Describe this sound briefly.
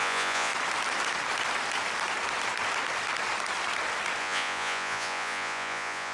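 Audience applauding.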